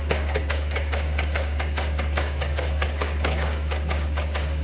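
Rewind-shaft tension knob on a label finisher being turned by hand, giving a run of faint, quick, fairly even clicks over a steady low hum.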